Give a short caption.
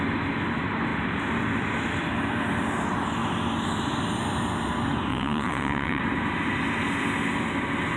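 John Deere S670 combine harvester, a 300-horsepower machine, running steadily while harvesting, its diesel engine and threshing gear a continuous drone with a low hum.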